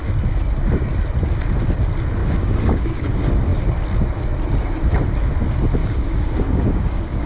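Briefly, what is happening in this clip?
Wind buffeting the camera microphone on a gravel bike ridden at about 20 km/h, over the steady rumble of tyres on a dirt and leaf-covered trail. Frequent small clicks and rattles run throughout.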